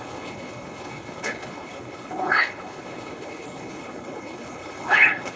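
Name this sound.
cat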